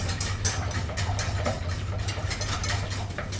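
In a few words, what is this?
stirring pot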